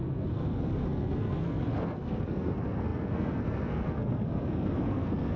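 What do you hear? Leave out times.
Steady rush of airflow buffeting the microphone of a paraglider pilot's camera in flight.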